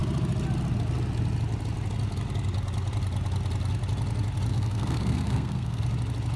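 Aircraft engine of a Plymouth pickup hot rod idling steadily after start-up, with an even low-pitched running note.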